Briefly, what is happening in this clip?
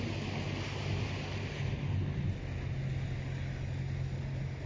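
Semi-open canal cruise boat under way: its motor gives a steady low hum with water rushing along the hull.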